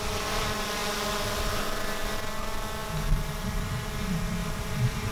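DJI Mavic Air 2 drone's propellers buzzing with a steady, multi-toned whine as it flies following a subject in active-tracking mode, over a low, uneven rumble.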